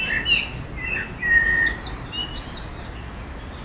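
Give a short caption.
Small birds chirping: quick short notes that slide downward, coming in clusters of several at a time, over faint low background noise.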